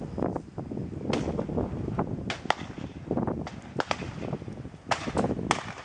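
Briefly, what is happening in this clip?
Distant shotgun shots from hunters around the field, a dozen or so sharp reports at uneven intervals, some close together. Under them is a low, shifting rumble of wind on the microphone.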